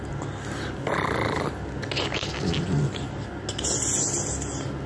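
French bulldog making low rumbling grunts as its belly is rubbed, with one loud breathy snort about a second in.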